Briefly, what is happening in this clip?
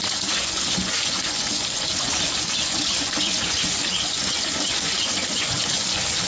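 Stream water trickling steadily over rocks.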